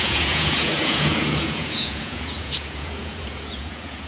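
A motor vehicle going past, its noise fading away over the first couple of seconds, with a few light clicks afterwards.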